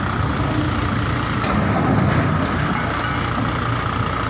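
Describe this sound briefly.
Mobile crane's diesel engine running steadily under load, with a steady high whine over it, as the crane hoists an overturned lorry back onto its wheels.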